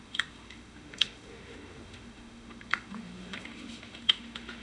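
Close-up mouth sounds of a person chewing food, wet and squishy, with a few sharp clicks and smacks.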